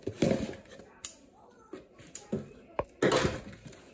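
Scissors cutting through packing tape along the seam of a cardboard box, a few sharp snips and scrapes, then the cardboard flaps pulled open with a loud rustle about three seconds in.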